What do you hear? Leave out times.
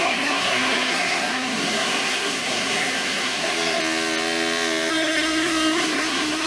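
Heavily modified riding lawn mower engine held at full throttle while it pulls a weighted sled, a loud, steady engine note that wavers slightly in pitch.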